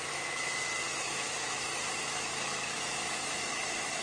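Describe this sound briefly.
Engine of a ditch-digging machine running steadily at a constant speed, with a steady high whine over a low hum.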